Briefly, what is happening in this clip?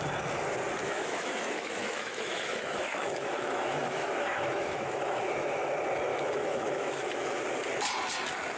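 Skateboard wheels rolling over rough asphalt, a loud steady rolling noise.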